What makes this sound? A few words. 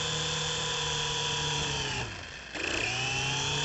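RC helicopter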